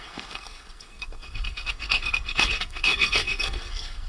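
Bow saw cutting through a thin spruce stem: a run of quick back-and-forth rasping strokes through the wood, growing louder after about a second.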